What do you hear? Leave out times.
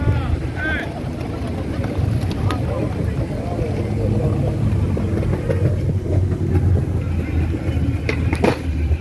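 A flock of pigeons cooing.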